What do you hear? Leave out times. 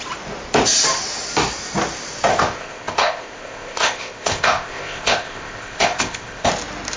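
A cleaver chopping into a green young coconut on a wooden chopping block.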